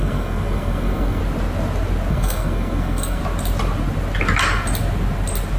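Several sharp computer-mouse clicks spread through the second half, over a steady low electrical hum from a poor microphone.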